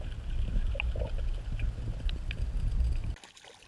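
Muffled low rumble of water heard through an underwater camera, with a sharp click about a second in and a couple of faint ticks after it; it cuts off suddenly near the end.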